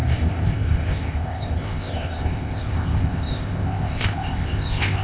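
Chickens clucking: a continuous run of short rising-and-falling calls, with thin high chirps above them and a steady low rumble underneath.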